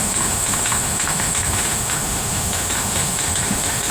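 Aerosol spray paint can in use: irregular light clicks and ticks, several a second, over a faint steady hiss.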